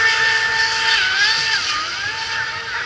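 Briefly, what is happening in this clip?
Big-scale radio-controlled speedboat with a Turnigy T20 730kv brushless motor, whining as it runs across the water over the hiss of the hull and spray.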